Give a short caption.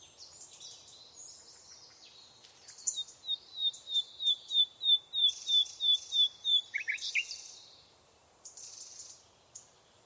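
Birds singing.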